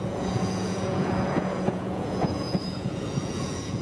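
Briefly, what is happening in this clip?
South Western Railway multiple-unit passenger train running past along the platform: a steady rumble and low hum with high-pitched wheel squeal coming and going, and repeated clicks of the wheels over rail joints.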